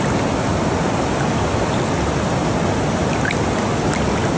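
Creek water running steadily.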